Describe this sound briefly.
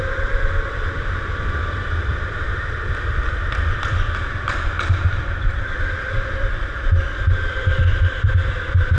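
Electric indoor go-kart's motor whining, its pitch sliding up and down as the kart speeds up and slows through the corners, over a low rumble and thumps from the chassis shaking.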